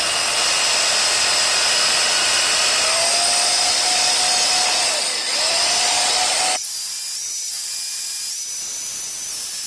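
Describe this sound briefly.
Redi-Line 12-volt dynamotor, a DC motor spinning an AC generator, running with a whine under a heavy load, with a plugged-in power tool running off its output. The load is more than its single lead-acid battery can supply, so the output sags to about 90 volts.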